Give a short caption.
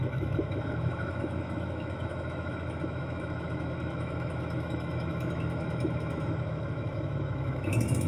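Diesel engine of a Takeuchi mini excavator, stuck in deep pond mud, running steadily.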